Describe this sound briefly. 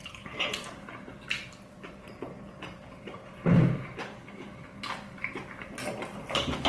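Eating sounds: chewing and lip smacks, with a fork and knife clicking and scraping on a ceramic plate as meat is cut.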